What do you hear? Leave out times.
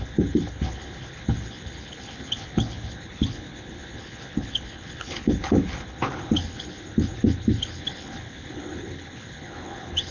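Marker pen writing on a whiteboard: irregular short squeaks and taps as the letters are drawn, with brief pauses between words.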